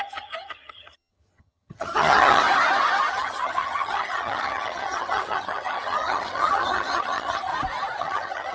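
A group of people laughing and chuckling together, many voices overlapping in a dense, steady laugh. It starts after a brief silent cut about a second in.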